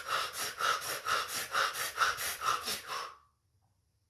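A man breathing hard and fast through the open mouth, about two sharp breaths a second, like the short gasping breaths under a cold shower. The breathing stops abruptly about three and a half seconds in.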